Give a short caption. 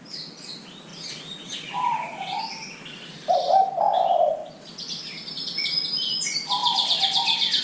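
Spotted dove (derkuku) cooing.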